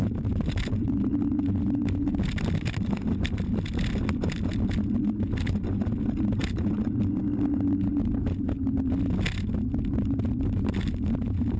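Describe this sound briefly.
Loud wind buffeting and rumble on an action camera's microphone while riding fast down a forest dirt trail, with frequent short rattles and knocks from bumps in the trail.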